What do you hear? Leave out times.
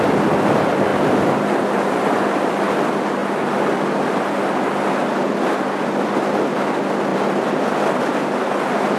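Motorboat under way.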